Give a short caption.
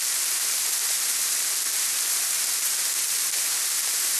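Soft rain falling steadily, an even hiss with no thunder and no separate drips standing out.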